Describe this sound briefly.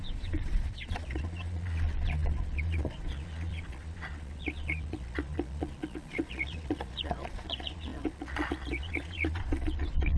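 Chickens clucking and giving short calls as they come out of the coop and down the ramp, over a steady low hum.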